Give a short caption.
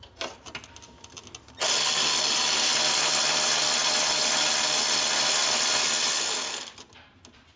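Brushed-motor cordless 3/8-inch electric ratchet spinning snowmobile bumper bolts out.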